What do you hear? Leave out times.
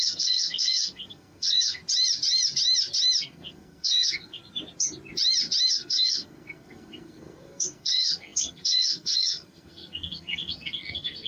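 Male olive-backed sunbird singing: repeated bursts of rapid, high, ringing notes.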